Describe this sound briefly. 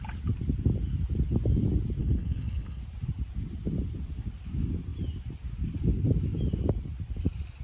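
River water sloshing and lapping around a person sitting waist-deep in a river, mixed with an uneven low rumble of wind on the microphone.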